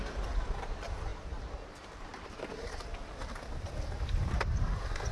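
Skateboard wheels rolling on a concrete bowl under heavy wind rumble on the microphone, with a sharp clack about four and a half seconds in.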